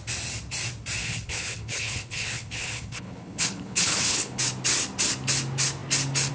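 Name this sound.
spray can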